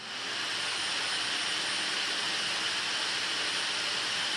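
1980 Electrolux Olympia One 1401-B vacuum cleaner motor switched on with a click, spinning up to full speed within a fraction of a second and running steadily. Its spin-up is quick and clean and it runs fairly smoothly, on motor bearings that have likely had no service since 1980.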